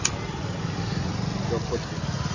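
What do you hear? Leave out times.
A small engine running steadily, a low even rumble.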